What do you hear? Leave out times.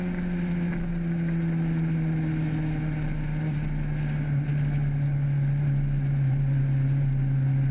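Motorcycle engine running at cruising speed.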